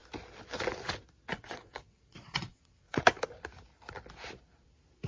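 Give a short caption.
Small items being packed back into a small leather crossbody handbag: rustling and crinkling with sharp clicks and taps, in several bouts with brief pauses between them.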